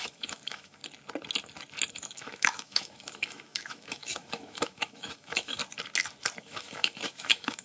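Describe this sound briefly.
Close-miked chewing and crunching of food, a rapid run of crisp crackles and mouth sounds.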